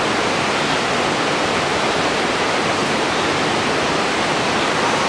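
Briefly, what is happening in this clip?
Steady rushing of flowing water, as of a nearby mountain stream, even and unbroken throughout.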